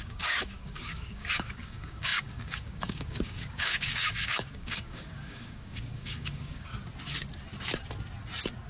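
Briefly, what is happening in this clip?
Meat cleaver shaving and chopping the green husk off a fresh king coconut.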